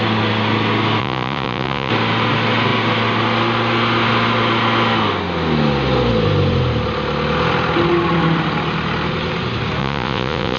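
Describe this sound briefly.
Loaded dump truck's diesel engine running hard at high revs while it labours through deep mud.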